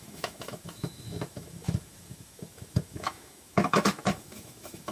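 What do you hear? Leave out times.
Hands handling the black metal bottom case of a Roland PR-100 sequencer.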